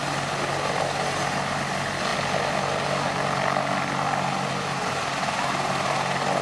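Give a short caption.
AH-64 Apache attack helicopter lifting off and hovering low.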